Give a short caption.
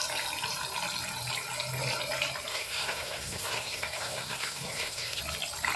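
Camote (sweet potato) sticks deep-frying in hot oil.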